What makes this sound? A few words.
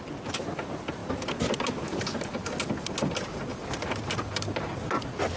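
plastic trim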